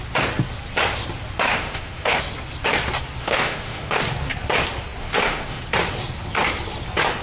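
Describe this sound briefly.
A marching squad's shoes striking concrete in unison.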